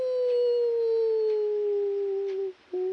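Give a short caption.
Long, wailing howls.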